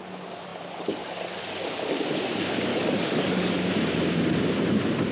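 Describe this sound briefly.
Pickup truck fording a shallow river.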